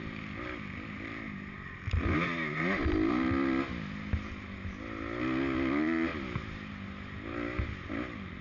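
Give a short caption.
Honda CRF250R's single-cylinder four-stroke engine, heard from onboard, revving up hard and falling off again and again as the bike accelerates, shifts and slows for corners on a dirt track. Wind noise and short knocks from the bumps run under the engine.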